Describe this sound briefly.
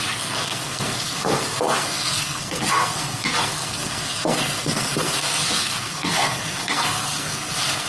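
Rice vermicelli with prawns, squid and mustard greens sizzling in a wok in a little sauce, as a wooden spatula tosses and scrapes it, giving irregular sharp scrapes and knocks over a steady sizzle.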